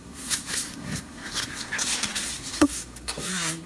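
Soft, irregular rubbing and scraping of a paintbrush working annatto dye onto paper, with a single sharp tap just under three seconds in.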